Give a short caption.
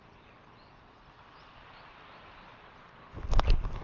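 Low, steady wash of wind and sea water with faint light ticks.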